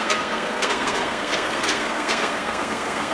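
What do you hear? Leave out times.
Heavy-haulage truck's diesel engine running as it hauls a multi-axle low-loader trailer past, fading as it draws away.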